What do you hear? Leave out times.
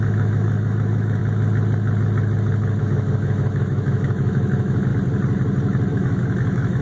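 2015 Chevy Silverado's 5.3L EcoTec3 V8 idling steadily through Kooks long-tube headers and a Magnaflow 14419 muffler, heard right at the 4-inch exhaust tip.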